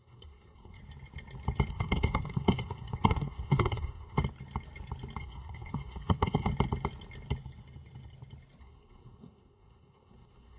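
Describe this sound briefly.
A plastic flying-saucer hamster wheel clicking and rattling as two dwarf hamsters run on it, with the quick patter of their feet on the plastic.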